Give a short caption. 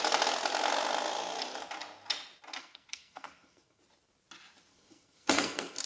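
The moving parts of a homemade wooden busy board being handled: clicks, knocks and rattles of blocks, latches and switches.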